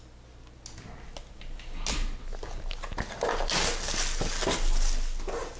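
Trading-card box packaging being handled and opened: cardboard and plastic rustling and scraping with a few light clicks. It starts faintly about one and a half seconds in and is loudest in the second half.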